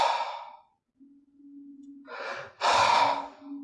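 A man breathing out audibly three times in breathy 'haa' sighs: a strong one at the start, a softer one a little past two seconds, and a strong one just before three seconds. The breaths voice the breathy Arabic letter ḥā (ح) he has just asked about.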